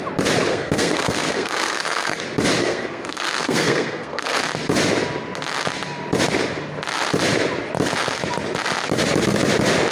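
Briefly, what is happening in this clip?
Aerial fireworks going off overhead.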